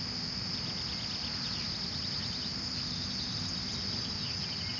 20210625.summer.twilight
Peaceful nature ambiance in a forested, rural area in N Spain, with many birds calling, crickets chirping, and some occasional bee buzzing. Recorded near Perapertú (Palencia Province, N Spain) using a matched Stereo Pair (Clippy XLR, by FEL Communications Ltd) into Sound Devices Mixpre-3.